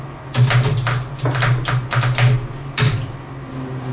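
Typing on a computer keyboard while logging in: a quick run of key clicks, then a single louder keystroke about three seconds in.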